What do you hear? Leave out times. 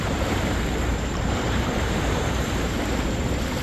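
Steady wind and low surf at the shoreline, with wind rumbling on the microphone.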